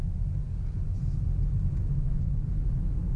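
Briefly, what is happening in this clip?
Steady low road and tyre rumble inside a Honda Clarity's cabin as it drives along in electric (EV) mode, with no engine note.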